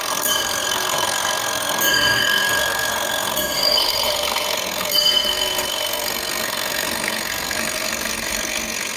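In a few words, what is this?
signal bell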